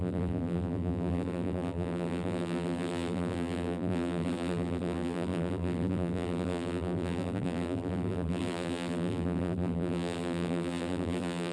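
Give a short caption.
Freefall wind buffeting a skydiver's helmet-mounted camera microphone: a loud, steady rush of wind, heaviest in the low end.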